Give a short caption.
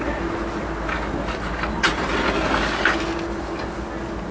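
Small clicks and knocks of things being handled.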